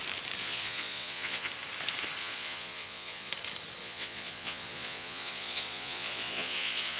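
Dried sesame-mackerel fillet sizzling on a wire grill over charcoal embers: a faint, steady hiss with scattered small pops. The fish is charred black.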